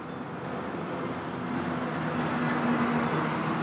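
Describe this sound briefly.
Motor vehicle engine and road rumble growing steadily louder.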